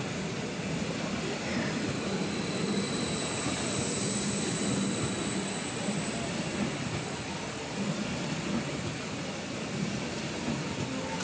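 Electric multiple unit rolling along the platform: a steady rumble of wheels on track, with a faint high tone over the first half.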